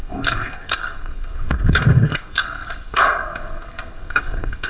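Paintball markers firing shots at irregular intervals, a string of sharp pops, with one louder, deeper thump about two seconds in.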